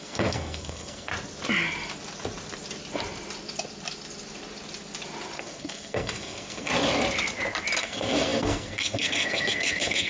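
A few sharp clicks and knocks as a plastic squeeze bottle of mustard is opened and handled over a stainless steel mixing bowl. From about six and a half seconds in, a spoon scrapes quickly and rhythmically round the metal bowl, stirring sauce.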